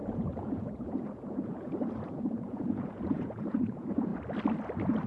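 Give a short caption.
Low, murky gurgling of liquid, pulsing unevenly without a break.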